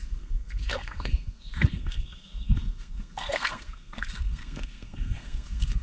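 A man inflating an Intex inflatable kayak with an air pump: repeated rushes of pumped air about once a second, mixed with his grunting and moaning from the effort.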